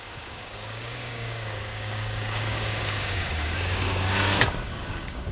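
Ford Ranger pickup's engine pulling through deep snow, growing louder as it comes up close; the revs step up about half a second in. A short sharp noise stands out about four and a half seconds in.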